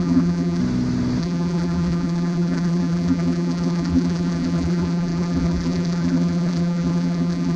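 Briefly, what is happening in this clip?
Steady drone of a Beechcraft Bonanza's six-cylinder Continental IO-550-B engine and Hartzell Scimitar propeller, heard inside the cabin in flight. The pitch holds steady while the throttle is eased back slowly to test the gear warning.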